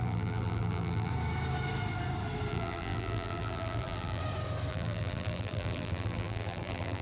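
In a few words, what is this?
freight train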